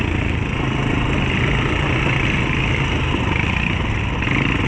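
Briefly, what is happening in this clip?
ATV engine running steadily under way on a dirt trail.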